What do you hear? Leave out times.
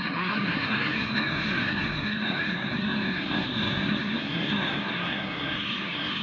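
Jet aircraft flying over.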